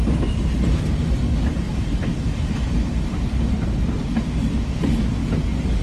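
Train running on the track, heard from the open rear platform of a moving caboose: a steady low rumble of the wheels on the rails, with a few faint clicks here and there.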